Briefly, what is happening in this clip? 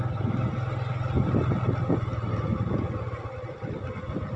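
Small motorcycle engine running at low speed as the bike rolls slowly along a narrow path.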